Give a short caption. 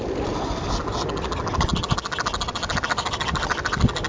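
Waterfowl calling.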